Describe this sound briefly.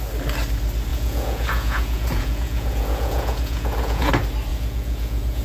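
A metal spatula clinking and scraping against a skillet and cookware now and then, over a steady low hum.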